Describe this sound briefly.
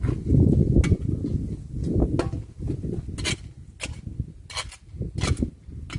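Potting work.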